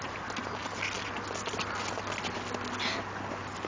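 A horse nosing and mouthing at a plastic compote squeeze pouch held out to it: a run of small irregular clicks and crackles, with a short hiss about three seconds in.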